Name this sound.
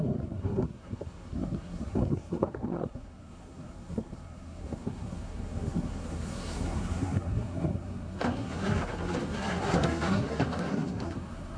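excavator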